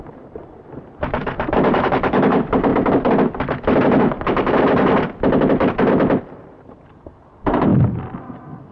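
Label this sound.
machine gun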